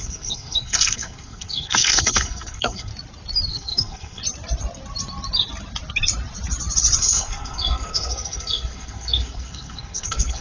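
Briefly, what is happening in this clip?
A young blackbird bathing in a shallow water bowl: short bursts of splashing and wing-fluttering in the water.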